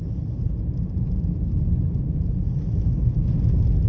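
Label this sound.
car interior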